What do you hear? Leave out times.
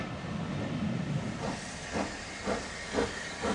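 Steam locomotive working, with a steady hiss of steam.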